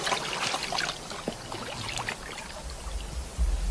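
Water splashing and sloshing in a shallow plastic paddling pool as a honey badger wades and lies down in it, with many small drips and slaps. A loud low thump near the end.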